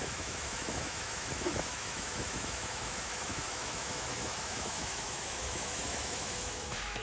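Steady rushing hiss with a low rumble beneath it.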